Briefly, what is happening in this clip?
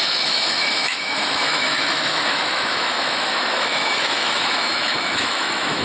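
A Bombardier Flexity 2 tram pulling away and passing close by.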